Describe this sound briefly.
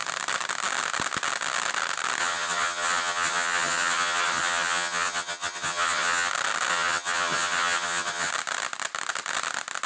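HoneyBoom Super Purple Rain ground fountain firework spraying sparks with a loud, steady hiss, with frequent sharp crackles through it.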